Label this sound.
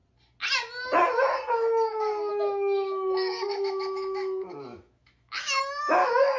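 dog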